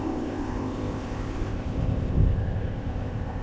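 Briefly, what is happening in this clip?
BMW E46 M3's S54 3.2-litre straight-six racing engine heard from inside the cabin, its pitch rising and falling with throttle and gear changes.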